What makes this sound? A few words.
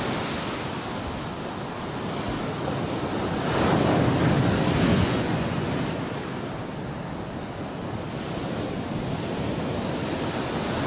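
ocean waves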